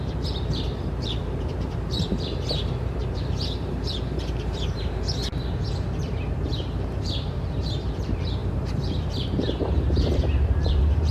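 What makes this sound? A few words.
bird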